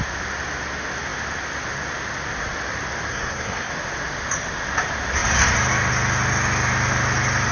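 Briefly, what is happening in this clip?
Steady hiss of rain during a thunderstorm.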